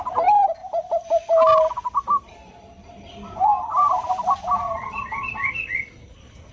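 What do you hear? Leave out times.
Perkutut bangkok (Thai-bred zebra doves) cooing.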